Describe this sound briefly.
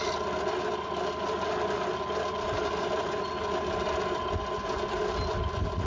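Drill press motor running steadily with a constant whine while its bit grinds a hole through a glass bottle held under water.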